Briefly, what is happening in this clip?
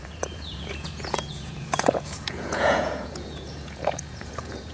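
A person drinking from a steel mug: faint sips and swallows.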